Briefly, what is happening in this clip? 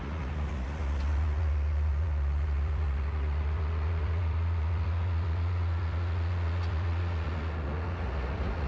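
A car transporter truck driving slowly, heard from high up on its deck: a deep engine drone under road and traffic noise. The engine note rises and falls as it slows and pulls away again.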